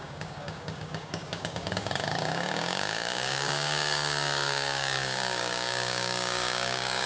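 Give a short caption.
Engine of a modified pulling garden tractor: a rough, uneven idle.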